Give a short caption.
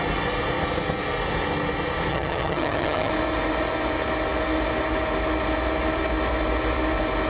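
Racing jet boat's engine running hard at a steady high speed, heard on board with the rush of water, changing in tone at a couple of cuts between camera positions.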